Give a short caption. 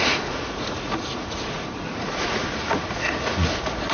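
Gloved hands fitting rubber vacuum hoses and wiring back into place in an engine bay: soft rustling and handling noise.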